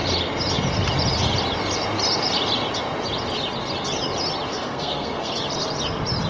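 Small birds chirping and twittering over a steady low background rumble.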